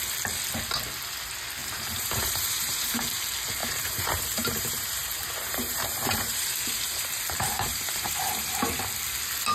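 Crab legs and garlic sizzling steadily in a hot skillet while a wooden spoon stirs them, with short knocks of the spoon against the pan now and then.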